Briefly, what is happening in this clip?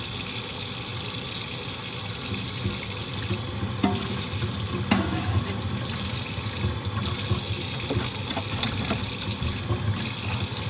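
Kitchen tap running steadily into a sink while dishes are washed by hand, with a few short clinks of dishes.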